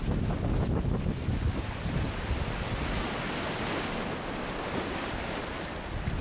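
Breaking surf and whitewater rushing around a sea kayak's bow, with wind buffeting the microphone. The rushing hiss of the broken wave is strongest about three and a half seconds in.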